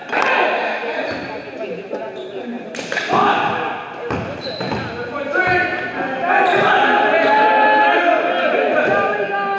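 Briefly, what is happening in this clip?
Basketball bouncing on a gym floor during play, with sharp impacts scattered through, and voices of players and spectators echoing in a large hall.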